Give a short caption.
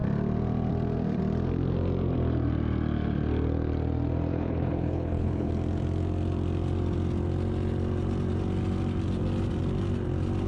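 Yerf-Dog go-kart's stage 4 Wildcat 223cc single-cylinder engine running hard under load.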